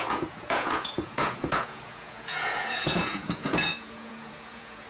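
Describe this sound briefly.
A metal utensil knocking and scraping against a hard object at a table.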